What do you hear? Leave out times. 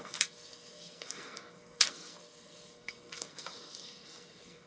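Thin telephone wire being pulled hand over hand to work out its knots and twists.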